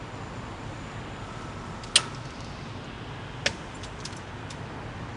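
Steady low rumble of a car driving, heard from inside the cabin. A sharp mechanical click comes about two seconds in, another about a second and a half later, then a few faint clicks: the buttons of a car cassette deck being pressed.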